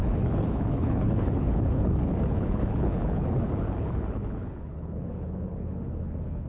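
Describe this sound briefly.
Tandem paramotor trike's engine and propeller running steadily in flight.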